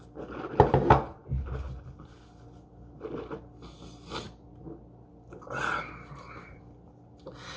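A man's short non-word vocal sounds and breaths, the loudest one about a second in, just after a sip from a ceramic mug. A low thud follows, as the mug is set on the table, and then a few lighter breaths and rustles.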